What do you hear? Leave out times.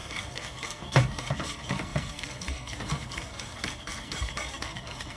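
Wire whisk stirring thick ube halaya (mashed purple yam cooked in milk and cream) in a stainless steel pan: a continuous fast scraping and ticking of the wires against the pan.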